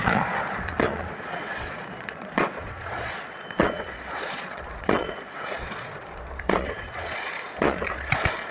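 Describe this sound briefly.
Aerial fireworks display.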